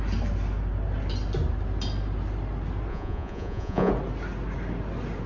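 Spoons and cutlery clinking against china plates and bowls as people eat, with a light ringing clink about one and a half seconds in and a louder knock about three and a half seconds in, over a steady low hum.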